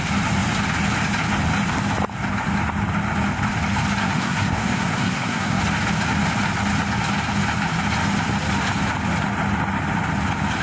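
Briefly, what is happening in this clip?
New Holland TC5070 combine harvester running steadily under load while cutting wheat, its engine and threshing machinery making a continuous loud noise with a low hum.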